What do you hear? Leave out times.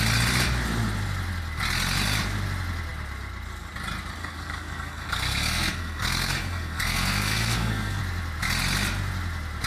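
Ursus C-360's four-cylinder diesel engine running through a new upright silencer.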